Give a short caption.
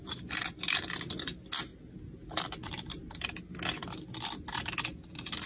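Hand-held fidget toys being squeezed and twisted.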